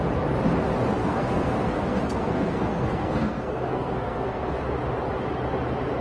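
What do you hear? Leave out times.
Electric passenger train running through a rail tunnel: a loud, steady rush of wheels on rails and moving air, echoing off the concrete tunnel walls, with a few faint clicks.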